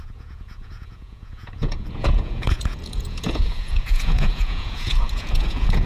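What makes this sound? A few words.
dog footsteps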